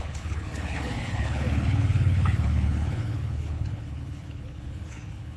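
Low rumble of a passing motor vehicle, swelling to its loudest about one and a half to two and a half seconds in and then fading.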